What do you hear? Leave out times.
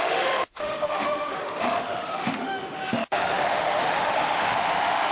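Football stadium crowd noise, a steady hum of the crowd.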